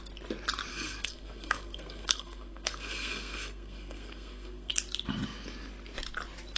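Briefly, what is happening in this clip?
A man chewing oven-baked Findus Pommes Noisettes potato balls close to the microphone, with many small irregular clicks of the mouth as he eats.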